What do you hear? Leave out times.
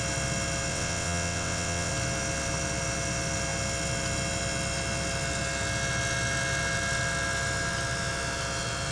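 Small liquid-circulation pump and ultrasonic transducer running in a water tank.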